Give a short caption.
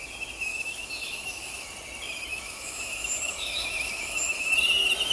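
MST CMX Jimny RC crawler's electric motor and geartrain whining as it drives, the pitch wavering and briefly dipping and rising again with the throttle.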